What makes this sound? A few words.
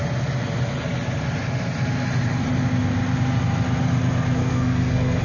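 freight train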